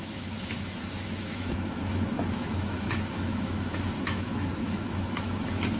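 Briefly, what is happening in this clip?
Chopped shallots, garlic and red chilies sizzling in oil in a nonstick frying pan while a wooden spatula stirs them, being sautéed until fragrant.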